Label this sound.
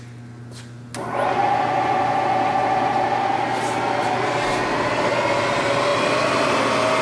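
milling machine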